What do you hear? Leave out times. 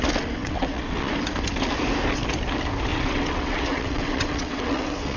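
Mountain bike rolling fast down a dry dirt and gravel trail: steady tyre roar with a constant clatter and rattle of chain and bike over bumps and stones.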